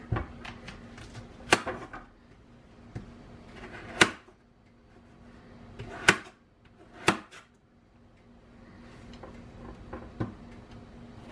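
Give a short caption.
Kitchen knife cutting chayote on a cutting board: sharp, irregularly spaced knocks as the blade hits the board, over a low steady hum.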